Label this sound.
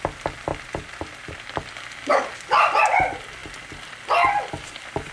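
dog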